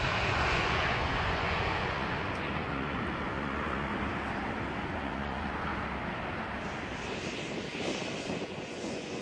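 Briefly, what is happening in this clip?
Boeing 737-300's CFM56 turbofan engines at takeoff power as the jet lifts off, the roar easing away.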